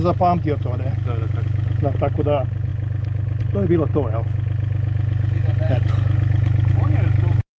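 A mini excavator's diesel engine running steadily at a low hum that grows a little louder and pulses slightly near the end, then stops abruptly.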